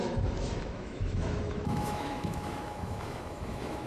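Horse cantering on a sand arena surface: a few dull hoofbeat thuds in the first half, growing fainter later.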